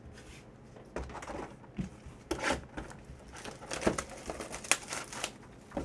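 Plastic shrink wrap crinkling and tearing as a sealed hobby box of trading cards is opened, with irregular rustles and a few sharp clicks, busiest in the last two seconds.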